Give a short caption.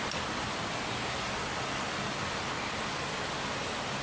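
Steady outdoor rushing ambience of distant traffic rumble and flowing river water.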